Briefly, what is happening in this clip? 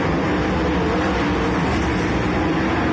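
A pack of sprint cars racing on a dirt speedway oval, their methanol-fuelled V8 engines running hard together in a continuous, loud engine noise.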